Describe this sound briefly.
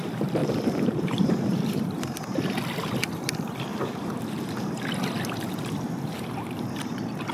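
Double-bladed kayak paddle dipping and splashing in shallow lake water as a sit-on-top kayak is paddled, with a few light splashes over a steady low rushing noise.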